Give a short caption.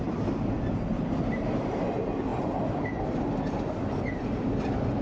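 Double-stack container train's well cars rolling steadily past at close range: a continuous rumble of steel wheels on rail with occasional sharp clanks.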